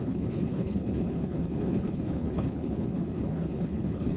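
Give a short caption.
Steady low rumble of an Airbus A320's jet engines heard from inside the cabin at a window seat, with the plane on the ground.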